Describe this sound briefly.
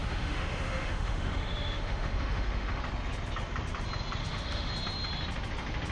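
Busy road traffic: motorcycles, scooters and larger vehicles running past with a steady low rumble, and a few short vehicle horn toots.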